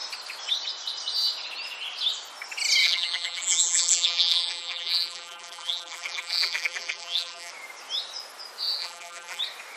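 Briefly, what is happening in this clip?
Several birds chirping and singing, many short calls and trills overlapping, over a faint steady outdoor background.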